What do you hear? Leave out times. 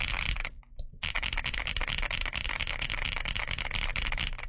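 Fast typing on a stock Gamakay TK75 Pro aluminum 75% mechanical keyboard with KTT Hyacinth linear switches and double-shot PBT Cherry-profile keycaps: long runs of rapid keystrokes broken by short pauses.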